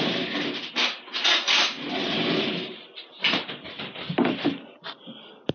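Kitchen handling sounds: a continuous rustling noise for about three seconds, then several separate knocks and clicks.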